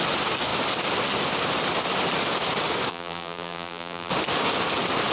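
Steady hiss like falling rain, even in level, with faint scattered ticks.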